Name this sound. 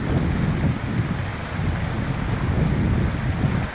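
wind and river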